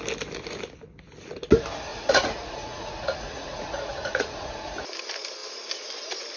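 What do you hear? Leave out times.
Plastic zip bags crinkling and rustling while plastic baby bottles and caps are handled and unpacked, with sharp clicks and knocks as bottles touch each other.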